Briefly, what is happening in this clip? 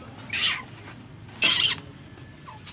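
Young long-tailed macaque screaming: three short, high-pitched screams in quick succession.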